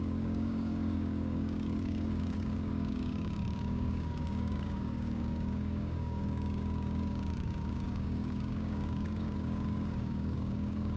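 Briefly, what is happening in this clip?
ATV engine running at a steady, even pitch while the quad is ridden.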